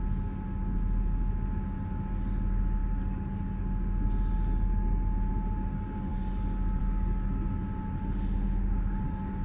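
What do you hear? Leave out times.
Passenger train running at speed, heard from inside the carriage.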